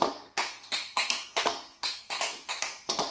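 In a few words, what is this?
tap shoes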